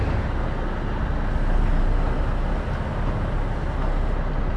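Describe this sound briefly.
HGV lorry's diesel engine running as the truck pulls slowly away across a yard, heard from inside the cab: a steady low rumble with a couple of faint clicks.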